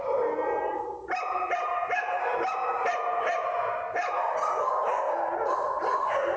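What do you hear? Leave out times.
Many shelter dogs barking and howling at once in the kennel runs, a continuous overlapping din with a couple of brief lulls.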